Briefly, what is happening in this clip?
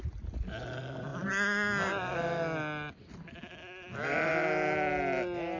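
Sheep bleating.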